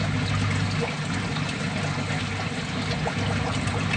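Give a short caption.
Water trickling and splashing steadily in a plastic crab-fattening tub, over a steady low hum.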